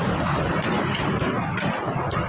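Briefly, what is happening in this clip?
Fish balls deep-frying in hot oil in a metal kadai.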